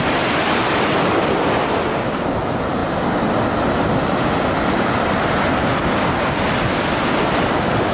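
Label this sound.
noise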